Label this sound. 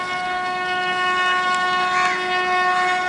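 train horn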